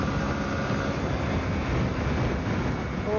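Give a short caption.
Hero Splendor Plus BS6's single-cylinder four-stroke engine held flat out at a steady high pitch during a top-speed run of about 90 km/h with a pillion aboard, under heavy wind rush on the microphone.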